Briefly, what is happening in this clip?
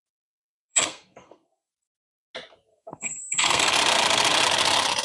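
Milwaukee M18 1/4-inch hex cordless impact driver tightening a bolt.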